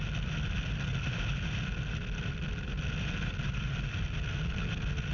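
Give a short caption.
Kawasaki Versys 1000's inline-four engine running at highway speed under heavy wind rush on the camera. The engine note rises in pitch now and then as the throttle is opened.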